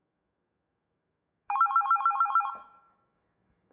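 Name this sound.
bell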